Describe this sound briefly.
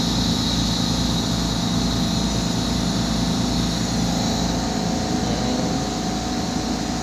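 KJ-BII oilless air compressor running with a steady hum.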